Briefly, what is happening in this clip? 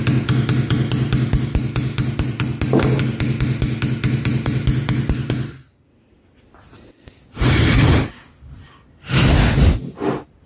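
Bench work on a small metal lathe gearbox: hand tools and small metal parts clinking and tapping.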